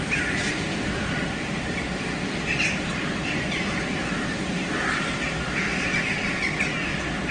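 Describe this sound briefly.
A flock of crows calling, many short caws overlapping throughout, over a steady low background rumble.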